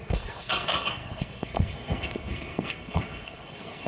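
Handling noise from a phone or camera being moved and put down: a sharp thump about a third of a second in, then scattered knocks and rustles, with another knock near the end.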